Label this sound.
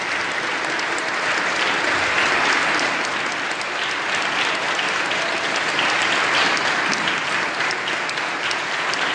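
applause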